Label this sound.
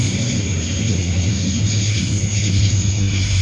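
insect chorus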